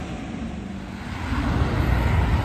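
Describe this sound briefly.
A Siemens Combino tram runs past with a steady electric hum and rolling noise.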